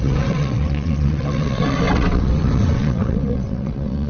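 Mahindra Thar's engine running low and steady as the 4x4 crawls up a rutted dirt trail, with a single knock about two seconds in.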